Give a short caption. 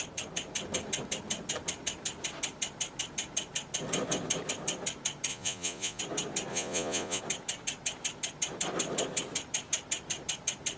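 Wig-Wag single-acting oscillating (wobbler) model steam engine running at speed, its cylinder exhausting in rapid, even puffs.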